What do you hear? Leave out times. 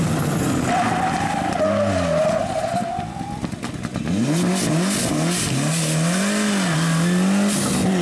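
Rally car engine run hard, its pitch climbing and dropping again and again as it shifts gear and brakes for bends.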